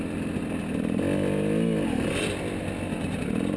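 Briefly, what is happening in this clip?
Dirt bike engine, heard close up from the bike itself, revving up and down over and over.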